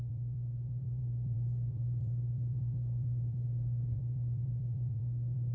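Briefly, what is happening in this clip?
A steady, fairly loud low hum that holds one pitch and level throughout, with no hook or yarn sounds standing out.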